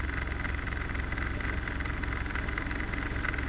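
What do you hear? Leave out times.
Robinson R22 helicopter's engine and rotors running steadily in a low hover, heard from inside the cabin: a deep, rapidly pulsing drone with a thin steady whine above it.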